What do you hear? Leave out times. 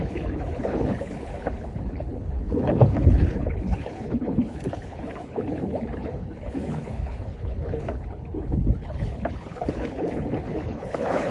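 Wind gusting on the microphone over water washing around a small boat: a low, uneven rumble that rises and falls in surges.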